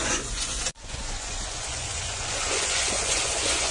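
Onion-and-spice masala sizzling in hot ghee in an iron karahi, a steady hiss. It breaks off for an instant about a second in, then comes back louder.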